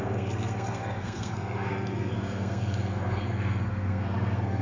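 A motor running steadily with an even low hum.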